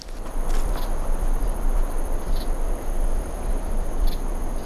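Outdoor nature ambience: a steady, high-pitched chirring of crickets over a low wind rumble.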